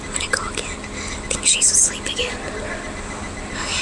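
A girl whispering close to the microphone, in a few short breathy bursts about halfway through, over a faint steady hiss.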